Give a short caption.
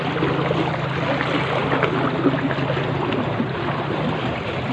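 Fast, muddy floodwater rushing steadily down a concrete channel.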